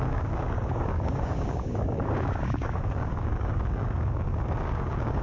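Strong wind rumbling steadily on the microphone, mixed with the wash of sea surf.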